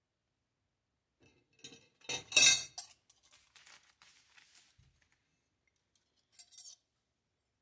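Metal cutlery clattering as a table knife is picked up, loudest about two seconds in. Then the paper sandwich wrapper crinkles, something knocks softly, and the knife gives a couple of short clinks near the end.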